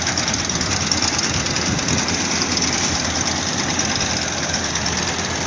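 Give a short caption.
Farm tractor's diesel engine running steadily under load while it drives a PTO-powered mini round baler through straw.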